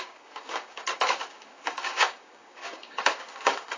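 Butter knife cutting packing tape and scraping along a styrofoam box, in a string of irregular short scratches and clicks.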